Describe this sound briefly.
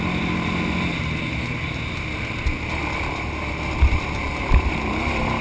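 ATV engine running as the quad rides a rough, rutted dirt trail, with occasional sharp knocks from the machine jolting over bumps.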